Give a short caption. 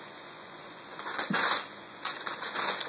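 Plastic bag rustling and crinkling in three bursts as a cat digs into it.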